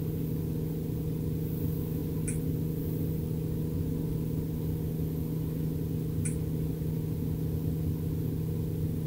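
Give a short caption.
Steady low hum in a truck cab.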